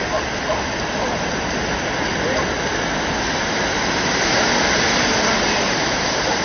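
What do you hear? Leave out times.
Surf on a sandy beach.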